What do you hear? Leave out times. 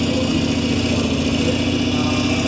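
Large-scale RC model of a PzH 2000 self-propelled howitzer driving.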